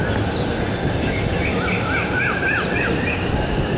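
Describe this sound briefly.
Birds calling over a steady low rumble of background noise.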